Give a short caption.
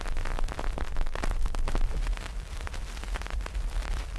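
Fingers rubbing and scratching the faux-fur windscreen of a homemade binaural microphone, heard right on the mic: dense crackling and rustling handling noise over a deep rumble.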